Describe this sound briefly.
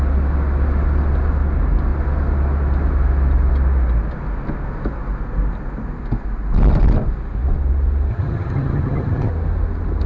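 Car driving along a town street, heard from inside the cabin: a steady low rumble of engine and road noise.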